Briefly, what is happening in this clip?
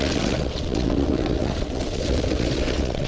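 Wind rushing over the microphone during a fast run down a groomed ski slope.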